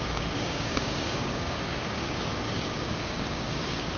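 Steady, faint outdoor background noise with no distinct source, broken only by a single light tick about a second in.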